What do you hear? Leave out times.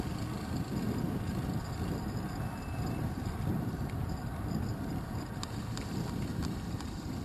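Steady rumble of wind and road vibration picked up by a handlebar-mounted GoPro Hero 2 in its housing as a bicycle rides a wet street.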